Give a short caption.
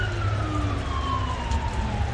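Emergency vehicle siren wailing.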